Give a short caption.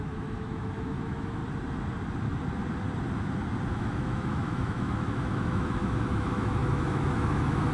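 A train passing along the station tracks.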